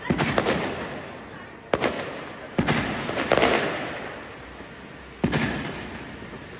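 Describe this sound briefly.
Aerial fireworks bursting overhead.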